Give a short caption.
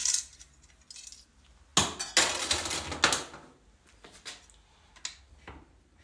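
Steel clutch drums and planetary gear sets of a BMW 6HP19 automatic transmission being pulled apart and set down on a stainless steel bench: a string of separate metal clunks and knocks.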